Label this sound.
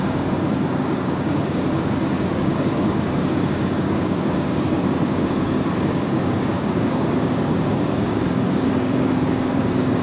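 factory machinery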